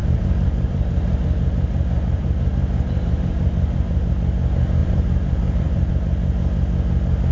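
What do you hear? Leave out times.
BMW E39 M5's S62 V8 idling steadily through a custom exhaust, heard close to the quad tailpipes. The deep, even rumble echoes off the concrete of an underground car park.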